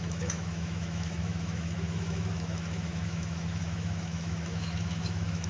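A steady low hum with an even hiss over it.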